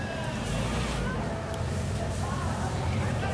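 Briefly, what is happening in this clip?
Boat engines running with a steady low hum while a crowd of voices chatters over them.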